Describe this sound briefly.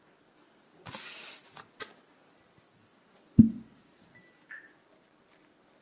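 Paper tea bag being unfolded and handled close to the microphone.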